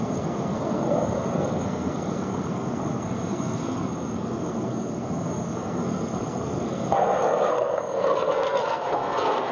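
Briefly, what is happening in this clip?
Dassault Mirage 2000's single SNECMA M53 turbofan jet engine heard in flight.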